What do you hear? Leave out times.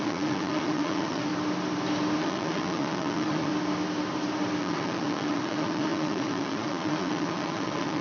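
Large lathe running steadily, a big metal flange spinning in its chuck for facing: a constant machine hum with a steady low tone over an even wash of motor and gearbox noise.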